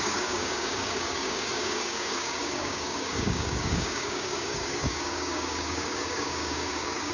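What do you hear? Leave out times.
Hand-held hair dryer blowing steadily.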